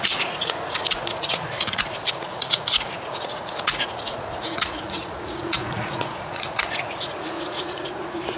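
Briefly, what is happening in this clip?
Ruike LD43 multi-tool's folding knife blade whittling a thin wooden stick to a point: a quick, irregular run of sharp snicks as each stroke shaves off the wood.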